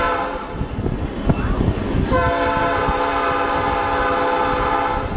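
Locomotive horn sounding a short blast and then a long blast of about three seconds, the closing part of the signal for a road grade crossing, over the low rumble of the train rolling on the rails.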